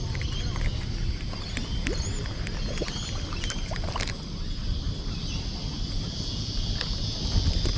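Outdoor ambience: a steady low rumble under a steady high hiss, with scattered faint chirps and a few light clicks.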